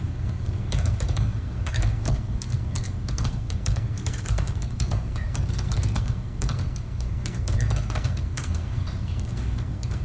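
Typing on an Apple MacBook laptop keyboard: quick, irregular runs of light key clicks with short pauses between them, over a low steady hum.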